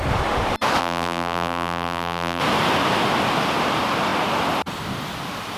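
Surf breaking and washing up a sandy beach, a steady rushing hiss, with low wind rumble on the microphone at first. The sound cuts off abruptly about half a second in and again near the end, where it continues a little quieter.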